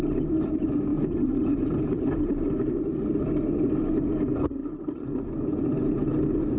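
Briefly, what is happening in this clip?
Ultra4 off-road race car's engine running hard under load on the move.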